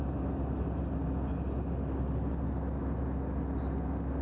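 Steady low drone of an airliner's jet engines and cabin air heard from inside the cabin, with a constant hum running under it.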